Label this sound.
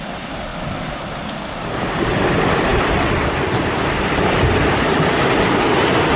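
waves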